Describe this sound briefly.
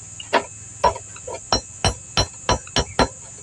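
Small hammer tapping a bicycle chain's link pin on a steel block, riveting the shortened chain back together.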